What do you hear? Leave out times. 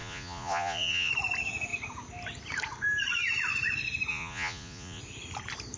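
Birds singing.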